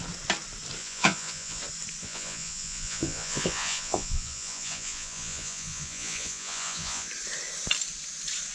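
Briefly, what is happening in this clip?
Food frying and sizzling in a pan as it is stirred, with a steady hiss and scattered clicks and scrapes of the spoon against the pan.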